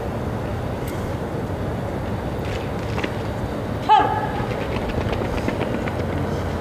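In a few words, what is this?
drill command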